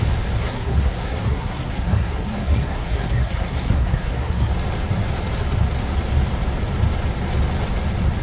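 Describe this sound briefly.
A freight train of tank cars and covered hoppers rolling steadily past, heard from inside a car, with heavy rain falling on the car's roof and windshield.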